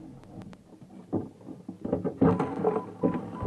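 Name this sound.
knocks and beep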